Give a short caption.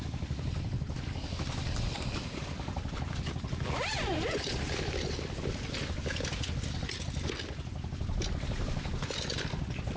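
Small boat's engine running steadily under way, a continuous loud rumble with wind over the microphone.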